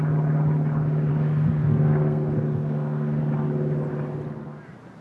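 An engine running steadily at one even pitch, a constant drone that fades out about four and a half seconds in.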